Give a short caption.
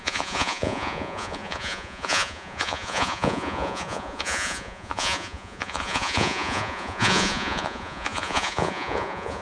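Ice hockey shooting drill.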